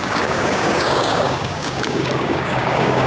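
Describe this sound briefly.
Small waves washing onto a shingle beach.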